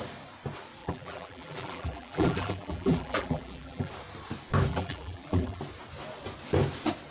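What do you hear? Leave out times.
Irregular sharp knocks and clicks, about a dozen spread unevenly, from plastic tubs and cardboard being handled and knocked on a table.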